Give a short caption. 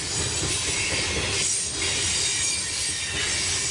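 TopGon coal cars of a freight train rolling past: a steady rumble of steel wheels on the rails, with a thin, high-pitched wheel squeal running over it.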